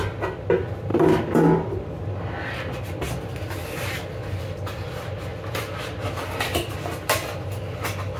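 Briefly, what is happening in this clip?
Air fryer basket parts being handled and fitted.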